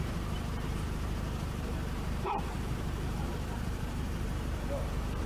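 A police dog, a Belgian Malinois, gives one short bark about two and a half seconds in, over a steady low rumble.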